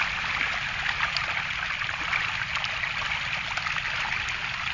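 A school of pangasius catfish splashing and churning at a pond's surface as they take thrown feed: a steady patter of many small splashes.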